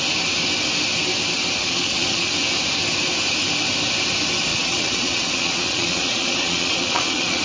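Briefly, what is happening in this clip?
Horizontal band sawmill running and cutting through a log on its trolley carriage.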